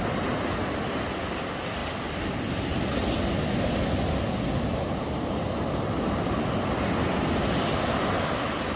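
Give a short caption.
Ocean surf breaking and washing up a sandy beach.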